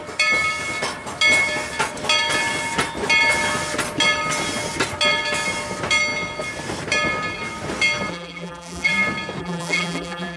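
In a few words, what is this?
steam locomotive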